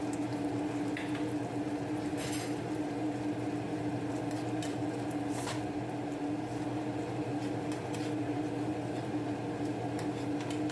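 Sauce simmering and sizzling in a nonstick frying pan, with a metal spoon scraping and clinking against the pan now and then as it is stirred. Under it runs a steady machine hum.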